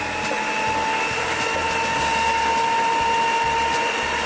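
Philips electric stand mixer running steadily with a continuous motor whine, its beaters whisking eggs as sugar is poured in a little at a time, beating until the sugar dissolves.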